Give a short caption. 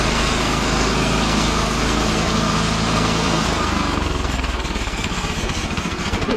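Gasoline engine of a portable bandsaw mill running steadily at high throttle while the blade cuts through a large pine log.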